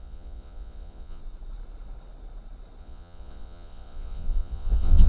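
Rushing whitewater on a river rapid heard close to the water, with a low rumble of water and wind buffeting the microphone. The rush grows louder about four and a half seconds in, with a short sharp tick just after five seconds.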